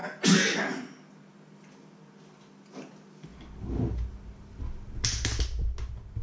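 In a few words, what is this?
plastic bucket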